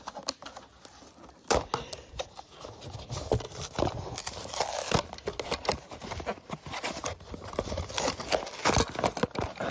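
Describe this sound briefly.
Clear plastic blister pack crackling and its cardboard backing card being pulled apart as a diecast toy car is prised out of its retail packaging: irregular crinkles and clicks with several sharper snaps.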